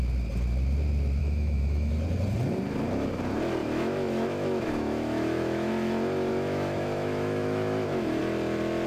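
Big-block Chevrolet V8 drag car engine, running low, then revving up sharply about two and a half seconds in. It holds high revs and drops back in two steps near the end.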